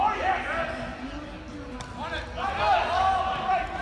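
Raised voices shouting and calling out, high-pitched: one burst at the start and a longer stretch from about two seconds in, with a single sharp click in between.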